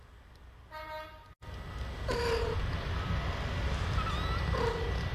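Nursing kittens mewing: three short, high calls spread over a few seconds as they jostle at the mother cat's teats, over a steady low hum that grows louder after a brief cut-out in the sound.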